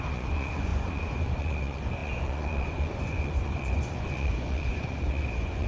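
A faint, steady high-pitched insect chorus of crickets, over a low rumble.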